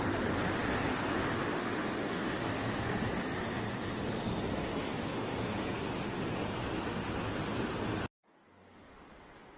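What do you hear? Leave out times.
Rushing water of a rocky mountain stream cascading down small waterfalls, a steady loud rush.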